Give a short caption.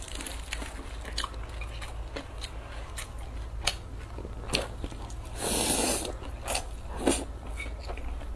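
Close-miked chewing and biting of a crisp hand-held scallion pancake with lettuce: a steady run of small crunches and mouth clicks.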